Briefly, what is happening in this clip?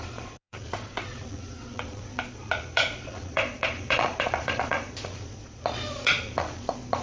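Cake batter being poured from a glass mixing bowl into a cake pan.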